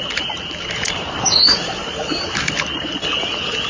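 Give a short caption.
A steady high-pitched chorus of small calling animals from the marsh.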